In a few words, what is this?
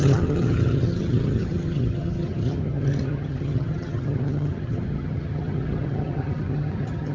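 motorcycle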